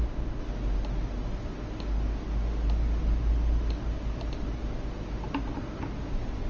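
Computer mouse clicking, about half a dozen single sharp clicks spaced irregularly, over a steady low rumble.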